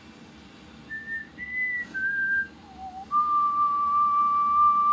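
A man whistling a short phrase: four brief notes jumping up and down in pitch, then one long steady note held for about two seconds.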